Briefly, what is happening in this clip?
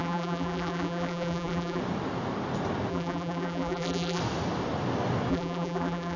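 Steady low background rumble.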